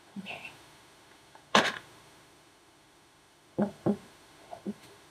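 Short knocks and clacks of a cast-iron teapot being handled: one sharp knock about one and a half seconds in, then a quick pair of clacks as its iron handle is folded down against the pot, and a few lighter clinks near the end as the lid is taken hold of.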